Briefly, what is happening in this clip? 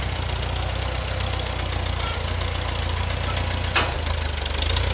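An engine running steadily at an even speed.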